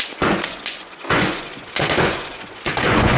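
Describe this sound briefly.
Recorded gunshots on the soundtrack.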